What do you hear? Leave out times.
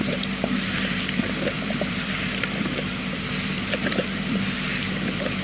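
Lioness licking her fur.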